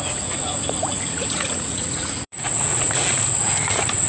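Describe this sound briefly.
Steady high insect trill over faint water sounds from hands working in a shallow ditch.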